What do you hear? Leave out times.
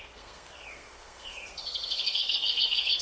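Small birds chirping in short bursts, with quick falling chirps and two longer, louder trills, over a steady low hum.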